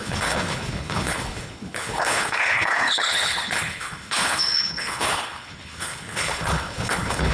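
Table tennis ball clicking off rubber-faced bats and the table in a rally, with the hall's echo after each hit. The hits thin out in a short gap between points, and play resumes near the end.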